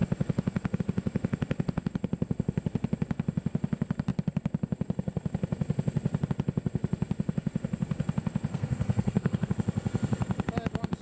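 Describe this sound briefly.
RAF Boeing Chinook tandem-rotor helicopters hovering and lifting off, their rotors making a fast, steady blade thudding, with a steady high-pitched whine over it.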